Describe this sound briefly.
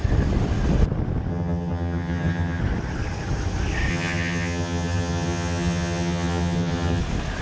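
Go-kart engine running hard as the kart laps the circuit, heard from on board with the rush of wind and the other karts around it, a few short higher squeals coming and going.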